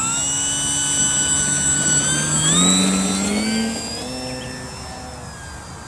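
Electric motor and propeller of a Durafly Tundra RC model plane whining at take-off power as it rolls across the grass. About three seconds in the pitch rises and the sound is at its loudest. After that the whine fades as the plane climbs away.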